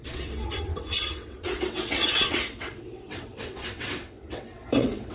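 A spoon scraping and clinking against a cooking pot of thick gravy, in irregular strokes, with one sharp clank about four and a half seconds in.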